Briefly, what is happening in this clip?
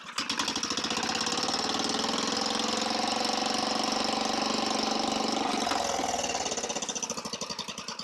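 Wisconsin air-cooled engine on a homemade log splitter, running after a year unused.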